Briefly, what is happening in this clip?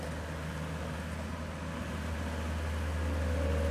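John Deere CT332 rubber-tracked skid steer's diesel engine running steadily under load as the machine drives and turns.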